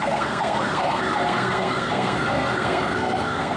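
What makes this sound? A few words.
ambulance siren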